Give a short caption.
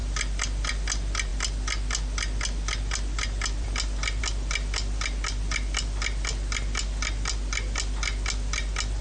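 Jerger Jumbo alarm clock's unjeweled W3 472 movement ticking at a fast, even, unbroken beat.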